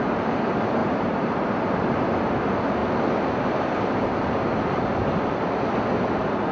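Steady rush of wind and road noise while riding in a moving vehicle, with no engine note standing out.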